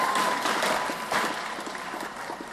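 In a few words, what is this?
applause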